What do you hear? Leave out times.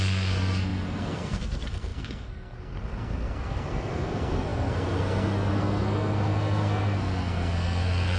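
Ram 2500 plow truck's engine working hard as it pushes through deep snow.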